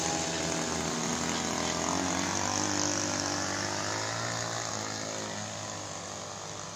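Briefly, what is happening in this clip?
Radio-controlled boat powered by a two-stroke grass-cutter (brush-cutter) engine running at speed, its pitch rising and falling with the throttle.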